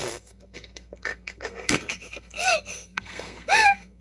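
Handling noise of plastic toy pieces and the phone being moved: scattered light clicks and knocks, one sharper click about halfway through. Two short high-pitched vocal sounds from a child near the end.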